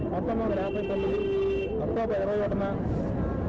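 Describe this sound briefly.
A vehicle horn gives two long honks.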